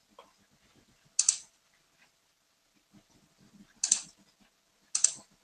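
Three faint, sharp clicks from a computer being operated at a desk, each a quick double click, about a second or more apart, against near silence.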